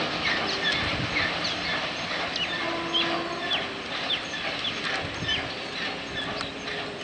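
Birds calling in short, falling chirps, several a second, over the low rumble of a freight train's last wagons and brake van running away.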